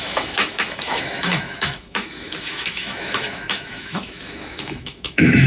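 Soft, scattered clicks and taps of a baby being spoon-fed cereal: the spoon at his mouth, small mouth smacks, and fingers on the plastic high-chair tray. A single louder, short noise comes just before five and a half seconds in.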